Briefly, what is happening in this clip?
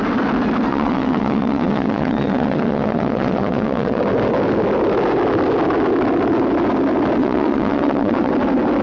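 Soyuz-U rocket's engines at liftoff.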